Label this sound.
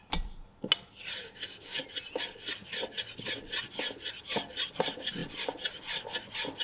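hand plane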